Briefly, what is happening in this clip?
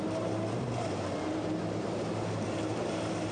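Outboard motors on center-console boats running at speed through rough inlet water, the engine pitch rising and falling as the boats pass, over a steady rush of water and spray.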